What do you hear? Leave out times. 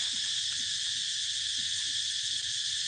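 Insect chorus in the forest.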